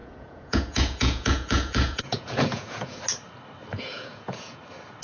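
Hammer blows driving a Toni System red dot plate sideways into the rear-sight dovetail of a Beretta 92X Performance slide, struck through a rubber buffer. A quick run of about seven strikes at roughly four a second is followed by a single knock, and another fast run starts at the very end. The plate is a tight fit in the dovetail and takes a lot of hammering to go in.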